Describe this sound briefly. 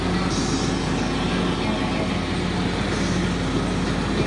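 Riding lawn mower engine running steadily under mowing load.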